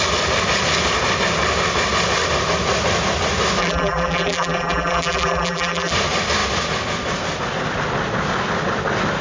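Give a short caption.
Rack-railway steam locomotive climbing the grade as it pushes its passenger car, with a steady run of working and rolling noise from the engine and the rack track.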